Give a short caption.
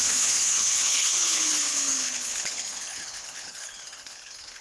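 Makita 850-watt angle grinder with a thin cutting disc slicing through the steel wall of a propane gas bottle, loud and steady.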